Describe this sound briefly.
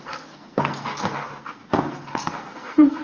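Two Labrador retrievers panting eagerly in quick, irregular breaths.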